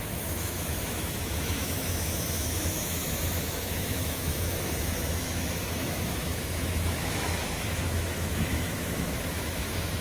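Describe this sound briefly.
Freight train of grain hopper wagons rolling past, a steady rumbling rush of wheels on rail with no distinct clanks or horn.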